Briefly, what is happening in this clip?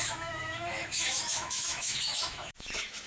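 Domestic chickens clucking, with short chirping bird calls.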